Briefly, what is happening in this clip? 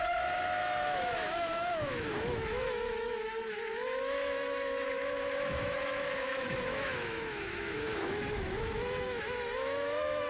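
EMAX Nighthawk Pro 280 racing quadcopter's brushless motors and propellers whining, the pitch rising and falling constantly with the throttle.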